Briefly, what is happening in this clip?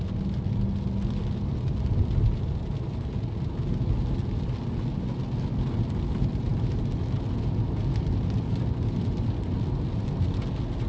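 Car interior noise while driving in the rain: a steady low road and engine rumble with rain on the car body, and a few brief louder bumps.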